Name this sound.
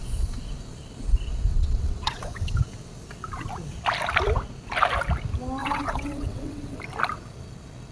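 water splashing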